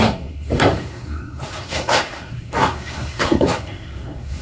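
A metal spanner clicking and knocking against the bonnet gas strut's nut and mounting: a handful of short, irregular clinks, the sharpest about a quarter-second in.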